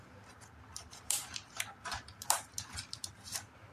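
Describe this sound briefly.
Scissors snipping and plastic shrink wrap crinkling as the wrap is cut and pulled off a cardboard gift box.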